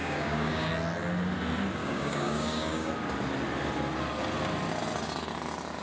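Several vintage two-stroke Vespa scooters passing one after another, their small engines running with pitch rising and falling as they ride by.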